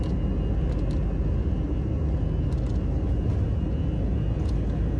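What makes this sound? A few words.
jet engine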